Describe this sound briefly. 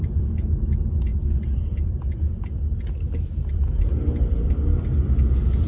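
Car cabin noise while driving.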